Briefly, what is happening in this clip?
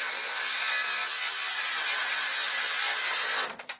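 Angle grinder with a flap disc grinding a steel car floor pan, its whine rising and falling as the load changes.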